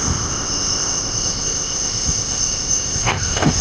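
A steady high-pitched whine or trill with a fainter lower tone, over a low hum and faint hiss, with a couple of faint knocks near the end.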